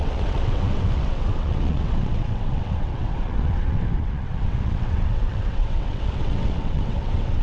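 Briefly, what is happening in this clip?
Airflow rushing over the microphone of a hang glider in flight: steady, loud wind noise, with a faint high tone that wavers slightly in pitch throughout.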